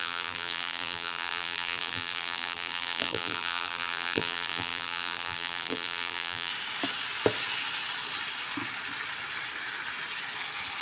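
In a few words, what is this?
frying food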